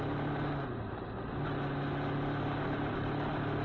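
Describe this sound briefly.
CFMOTO 650MT parallel-twin motorcycle engine running steadily at road speed, heard from a camera mounted on the bike.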